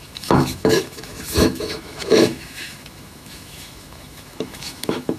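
Plastic handling noises from a sat-nav and its plastic mount parts being held and moved: four short knocks and rubs in the first two and a half seconds, then a few faint clicks near the end.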